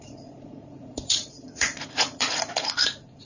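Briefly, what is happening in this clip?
Eating from a bowl of bibim-myeon with chopsticks.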